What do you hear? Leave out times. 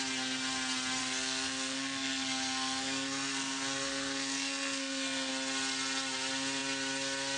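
Quadcopter drone's electric motors and propellers buzzing steadily as it flies, a constant hum whose pitch wavers slightly.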